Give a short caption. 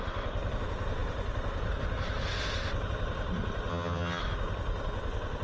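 Yamaha Serow 250's single-cylinder engine running at low speed as the motorcycle rolls along, a steady low rumble.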